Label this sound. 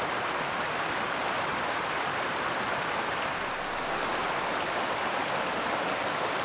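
stream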